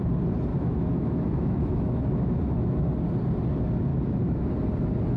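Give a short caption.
Steady, loud cabin roar of an Airbus A330-200 with Rolls-Royce Trent 700 engines, shortly after takeoff: engine drone and rushing airflow.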